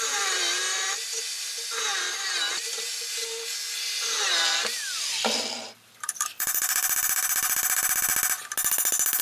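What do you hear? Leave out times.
A small power grinding disc runs against the cleaver's handle.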